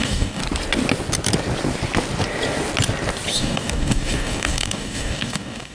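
Irregular crisp clicks and crunches, about a dozen, some coming in quick little clusters, over a faint hiss.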